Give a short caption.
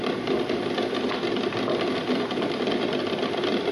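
Eggs boiling hard in a stainless steel pot: water at a rolling boil bubbling steadily.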